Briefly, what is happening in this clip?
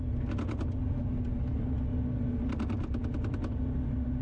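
Bobcat mini excavator's diesel engine running steadily, heard from inside the cab, with scattered clanks and rattles from the machine.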